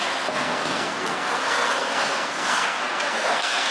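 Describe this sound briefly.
Ice hockey play: skates scraping and carving on the ice in a steady rush, with a few sharp clacks of sticks and puck.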